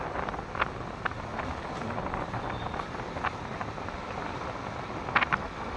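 Steady street and vehicle noise with wind rumbling on a Vivo V29e phone's microphone, broken by a few brief clicks.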